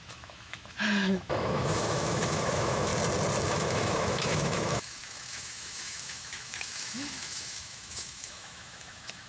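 Beef sizzling on a small wire grill over a portable butane gas burner, loud for about three seconds and then cutting off suddenly, leaving a quieter hiss with a few light clicks.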